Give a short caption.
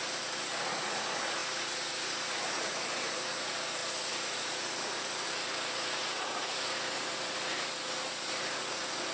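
Pressure washer running steadily, its water jet from a general-purpose nozzle spraying onto a car's wheel and body panels to rinse off foam: a steady hum under the hiss of the spray.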